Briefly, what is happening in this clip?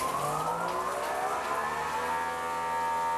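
Greenworks 2300 psi electric pressure washer starting up: a sudden hiss.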